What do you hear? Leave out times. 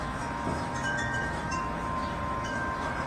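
Wind chimes ringing softly.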